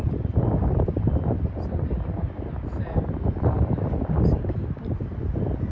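Wind buffeting a phone's microphone in a loud, uneven low rumble, with indistinct voices underneath.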